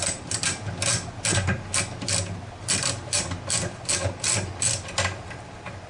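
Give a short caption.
Ratcheting wrench clicking as it backs out the screws that hold a motorcycle cooling fan to its radiator.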